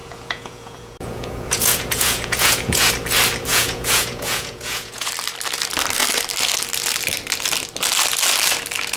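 Paper being handled, rustling and crinkling in a quick run of crackly rustles that lasts several seconds and stops near the end.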